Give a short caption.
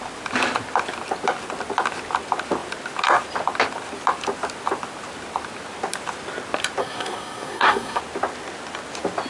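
Irregular small clicks and taps from wires being pushed into a plastic screw terminal block and its screws being turned with a small screwdriver, with a few louder knocks now and then.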